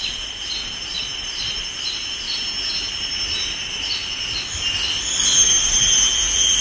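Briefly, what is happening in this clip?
Rainforest insects droning.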